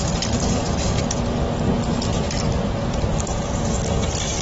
Quartier du Biéreau, Ottignies-Louvain-la-Neuve, Belgique - The sacred stone
In 1968, french speaking students were fired from the Leuven university, a dutch speaking university. Problems were so important, the autorities made a completely new city, called "The New Leuven", which is said in french Louvain-La-Neuve. Today, it's an enormous french speaking university and quite big city ; you can see it with the Google Map, it's huge ! During this difficult perdiod, students stole one cobblestone in Leuven and put it in concrete, here in Louvain-La-Neuve, as we are here in the very first place built in the city. It's a symbol, the old stone from Leuven for a new city in Louvain-La-Neuve. This stone is traditionnaly called the Sacred Stone. As I cover as much as I can the Louvain-La-Neuve city in an aporee sound map, it was important for me to speak about this lonely stone. Today exceptionnaly, wind was blowing in vortex, leading dead leaves. In other times, this place called Sainte-Barbe, is extraordinary quiet. So, here is my sound of the Sacred Stone.
Ottignies-Louvain-la-Neuve, Belgium, 10 September 2016